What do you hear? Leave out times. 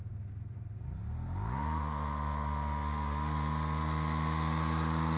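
Polaris RZR Turbo S side-by-side, fitted with a Stage 6 big-turbo kit, accelerating hard: after a low rumble.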